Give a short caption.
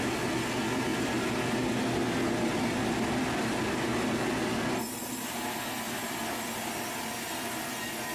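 Vertical band sawmill running steadily as its blade saws lengthwise through a log.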